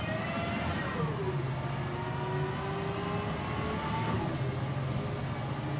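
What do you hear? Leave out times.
Volvo B10M Mk3 bus's diesel engine and ZF gearbox, heard from inside the cabin while accelerating.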